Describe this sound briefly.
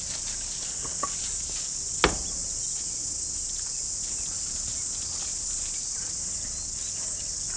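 Two dogs scuffling and tugging on gravel.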